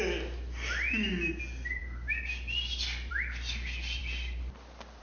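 Whistling: several rising, gliding whistled tones, with a few sharp knocks and a steady low hum underneath that cuts off about four and a half seconds in.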